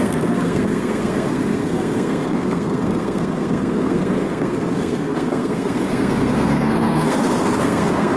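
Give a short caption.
Road traffic noise, a steady wash of passing cars.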